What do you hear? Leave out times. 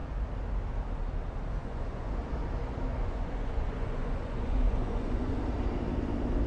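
City street traffic noise, a steady rumble of passing vehicles.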